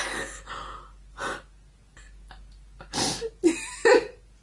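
A woman's breathy laughter: a few short puffs of breath in the first second and a half, then louder laughing with some voice about three to four seconds in.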